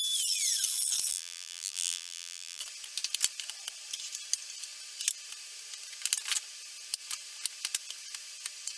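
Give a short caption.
Small benchtop mitre saw cutting thin wooden strips.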